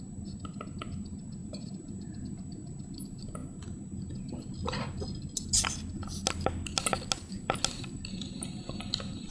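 Low room hum, then a quick run of sharp clicks and taps a little past halfway, with a couple more near the end, as a small plastic food-colouring squeeze bottle is squeezed and handled over a stainless steel bowl of water.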